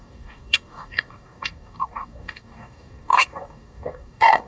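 Close-up mouth sounds of chewing springy beef balls, heard through a lapel microphone: small wet clicks and smacks, a few a second. Near the end comes a louder slurp from a sip through a straw.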